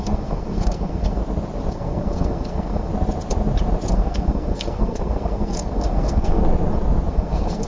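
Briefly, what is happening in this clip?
Steel grooming scissors snipping through a poodle's thick curly coat: many quick, irregular snips.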